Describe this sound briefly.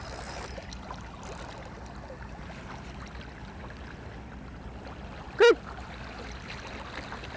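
Steady low ambience of harbour water at the water's edge.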